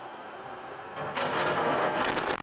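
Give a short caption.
A spray of wet debris hitting a car's windshield.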